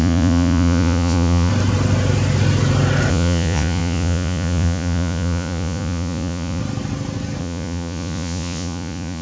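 A motor vehicle's engine running as a steady low hum that slowly fades away.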